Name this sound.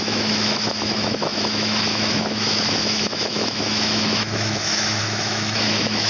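boat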